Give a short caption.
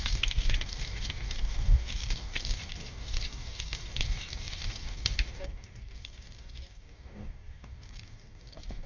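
Water from a garden hose spraying onto a horse and splattering on wet paving stones, in two spells.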